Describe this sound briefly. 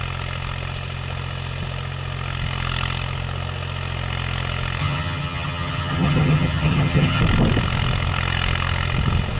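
Mahindra 265 DI XP Plus tractor's three-cylinder diesel engine running at a steady speed as the tractor drives closer, growing gradually louder.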